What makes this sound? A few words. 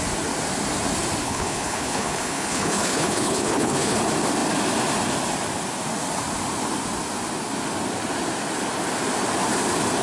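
ocean waves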